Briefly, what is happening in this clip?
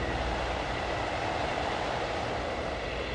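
Steady low rumbling noise with a faint high whine.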